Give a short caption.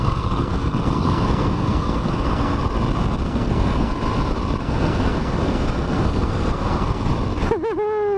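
Motorcycle riding at road speed, heard from the rider's position: steady engine and rushing wind noise.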